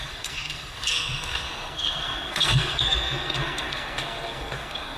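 Badminton rally: rackets striking the shuttlecock in a series of sharp hits, the loudest pair about two and a half to three seconds in, echoing in a large hall.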